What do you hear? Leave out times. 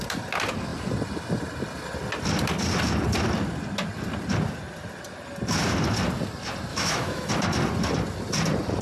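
Electric trailer winch running with a steady motor hum as it reels in its steel cable and drags a scrap motorcycle up a steel diamond-plate deck. Scattered metal knocks come throughout.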